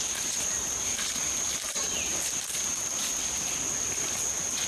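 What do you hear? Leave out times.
Footsteps of sandals on a dirt path.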